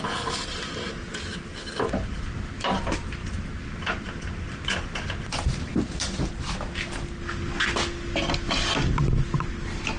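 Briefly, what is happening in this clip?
Hand saw cutting through a bicycle's carbon fork steerer tube.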